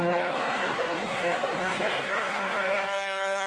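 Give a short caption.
A pack of pure stock race cars running hard together, many engine notes overlapping.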